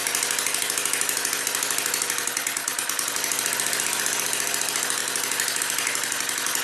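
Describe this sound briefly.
1973 Briggs and Stratton edger's small single-cylinder engine being started: a couple of short bursts.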